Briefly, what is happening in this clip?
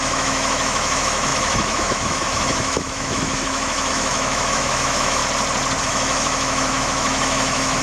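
Case 1085B wheel excavator's Detroit six-cylinder turbo diesel engine running steadily while the boom and bucket are worked. Its note shifts pitch a few times as the hydraulics load it.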